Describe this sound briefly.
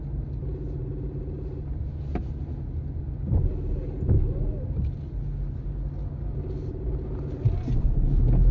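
Low rumble of a car's engine and cabin, heard from inside while the car idles in traffic.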